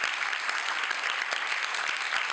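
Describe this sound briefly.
A seated audience applauding: many people clapping their hands in dense, steady applause.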